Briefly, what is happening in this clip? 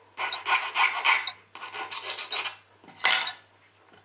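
Hand filing or stoning strokes on a small steel watch part, the fly spring being shaped: quick rhythmic rubbing strokes that run together into a dense stretch.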